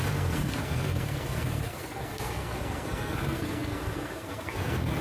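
Isuzu mini dump truck's 4HF1 diesel engine idling, a low rumble that drops back about two seconds in and comes up again near the end.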